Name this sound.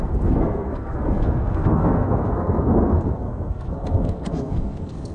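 thunder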